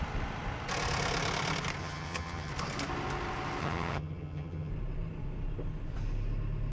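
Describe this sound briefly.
Tractor engine idling steadily.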